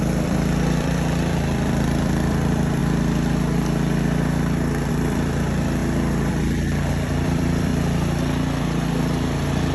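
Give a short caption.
DR Field & Brush Mower's engine running at a steady, unchanging speed.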